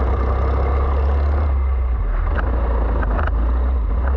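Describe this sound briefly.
Onboard recording of a 4SS-class four-stroke racing kart with a Torini engine, running on a wet track: a loud, steady low rumble with a hiss over it and a few light clicks.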